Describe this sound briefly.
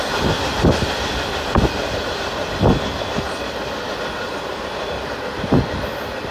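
Freight cars rolling past at speed on the rails, the wheel and car noise loud and continuous.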